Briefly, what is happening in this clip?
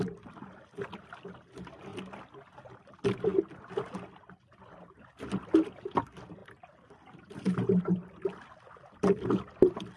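Sea water slapping and splashing against the hull of a small outrigger boat, in irregular knocks and splashes.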